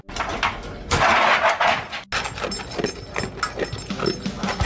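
Dry dog food poured from a cup into a stainless steel bowl, a rattling rush of kibble. After an abrupt cut, a dog eats from the bowl, crunching kibble with many quick crisp crunches and clinks.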